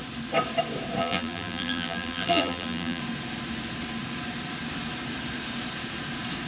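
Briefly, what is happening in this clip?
Steady hum of a fume hood's exhaust airflow, with a few sharp clinks and knocks of glassware and metal clamps as a Hickman column and water condenser are lowered and fitted onto a conical vial.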